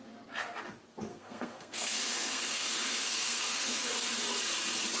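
Bathroom sink tap turned on about one and a half seconds in, water running steadily into the basin, then shut off just before the end. A few faint clicks and knocks come before it.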